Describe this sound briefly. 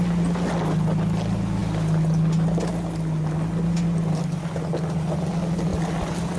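Nissan truck's engine running at low, steady revs while crawling over rock, with the tyres crunching and popping on stones and gravel.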